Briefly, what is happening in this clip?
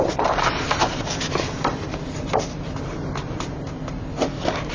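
Paper and card being handled on a cutting mat: sheets lifted, slid and set down, giving scattered rustles and light taps.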